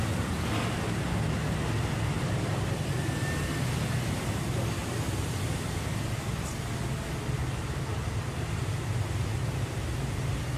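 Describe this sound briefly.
Steady street traffic noise: a continuous low rumble of vehicles going by.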